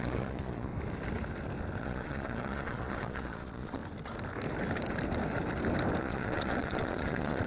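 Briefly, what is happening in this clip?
Specialized Enduro mountain bike riding fast down a rough dirt trail: wind rushing over the microphone mixed with tyre rumble, with occasional sharp knocks as the bike hits bumps.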